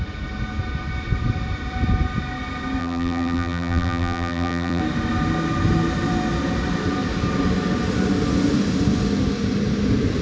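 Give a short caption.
A train running through a railway station, its wheels on the rails making a steady rolling rumble.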